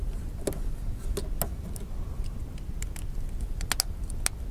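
Plastic back frame of a Motorola Atrix HD snapping onto the phone: a series of sharp, irregularly spaced clicks as its clips catch, several close together near the end.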